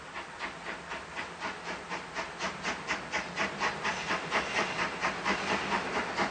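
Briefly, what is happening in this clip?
Class 01 steam locomotive 01 118 working a passenger train, its exhaust chuffing in an even rhythm. The beats grow steadily louder as the engine approaches.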